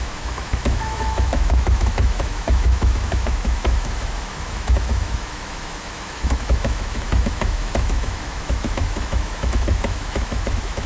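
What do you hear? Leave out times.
Typing on a computer keyboard: irregular runs of keystrokes with short pauses between them, each key landing with a dull thud.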